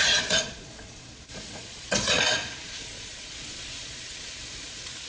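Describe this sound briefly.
A spatula stirring and scraping fried potato strips in a stainless steel pot, in three bouts, over a steady low sizzle of frying.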